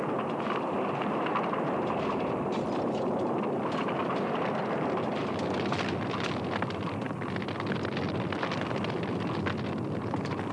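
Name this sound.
fire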